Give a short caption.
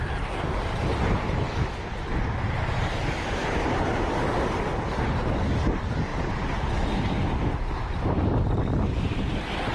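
Wind buffeting the microphone over small waves washing and breaking against a rocky shoreline, a steady rushing noise with a heavy low rumble.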